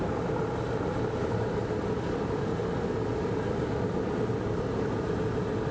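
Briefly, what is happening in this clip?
Cessna 172's piston engine and propeller droning steadily, heard inside the cockpit on approach to landing, with wind noise over the cabin.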